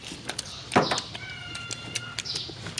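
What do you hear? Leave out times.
Wet lip-smacking and chewing of people eating pork ribs with their hands.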